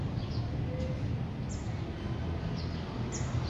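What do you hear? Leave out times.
Birds chirping.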